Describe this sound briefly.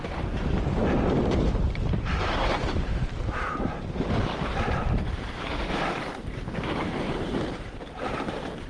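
Wind rushing over the microphone of a skier in motion.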